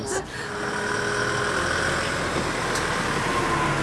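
A motor vehicle's engine running steadily, fading up just after the start, with a faint high whine over the rumble.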